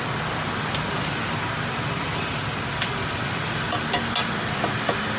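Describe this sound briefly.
Steady low rumble of roadside traffic and street-stall noise.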